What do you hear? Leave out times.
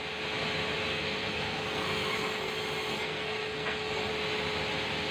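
Sawmill band saw running under its electric motor with a steady hum while timber is fed through it, the blade cutting wood with a continuous rasp.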